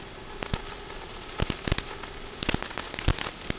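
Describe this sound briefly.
Static hiss with a faint steady hum from an analog FPV video receiver's audio.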